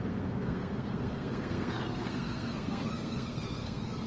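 NASCAR Cup stock cars' V8 engines running at racing speed as a dense, steady rumble. From about halfway in, engine notes climb in pitch in several quick, overlapping sweeps as cars accelerate.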